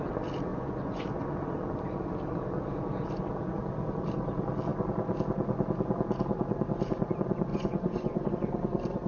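An engine drones steadily; from about halfway through it takes on a fast throbbing beat, roughly six or seven pulses a second, then cuts off suddenly near the end.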